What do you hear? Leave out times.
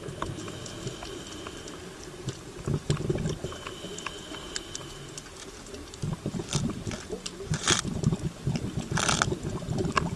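Underwater sound of scuba diving.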